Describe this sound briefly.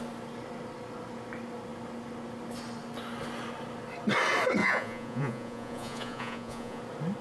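Dell Inspiron 531 desktop computer running with a steady, quiet hum, with a few faint clicks.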